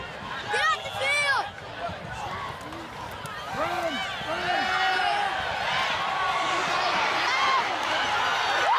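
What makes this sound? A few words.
crowd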